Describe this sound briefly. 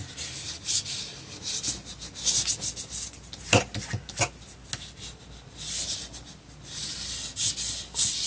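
Paper being burnished by hand, faint scratchy rubbing strokes that come and go, pressing the pieces firmly down into the page.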